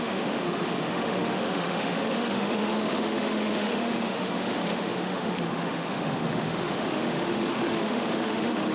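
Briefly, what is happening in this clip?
Heavy construction machinery running steadily: diesel engines and hydraulics make a low hum that swells and fades several times.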